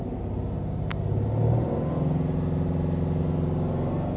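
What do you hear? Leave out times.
A car's warning chime beeps evenly among door knocks.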